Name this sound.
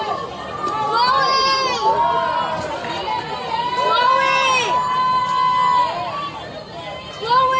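cheering voices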